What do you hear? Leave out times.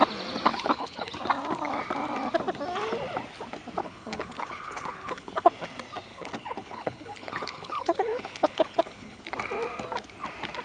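A mixed flock of hens (White Rocks, Barred Rocks and Australorps) clucking and calling close by.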